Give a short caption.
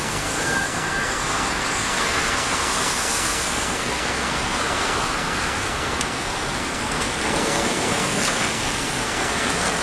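Police cars passing on a wet road in a convoy: steady tyre hiss and traffic noise.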